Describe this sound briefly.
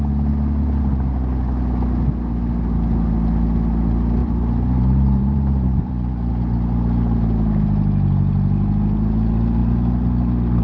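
Off-road vehicle engine running under load, its revs rising and falling several times.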